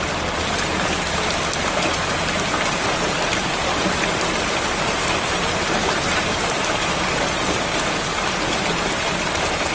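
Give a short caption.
Steady rain falling on a roof: a dense, even patter of many drops that holds unchanged throughout.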